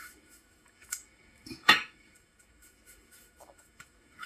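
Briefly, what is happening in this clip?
Hands rubbing dry seasoning into a whole raw red snapper: soft scratchy rubbing of fingers on the fish skin and in a glass bowl of seasoning.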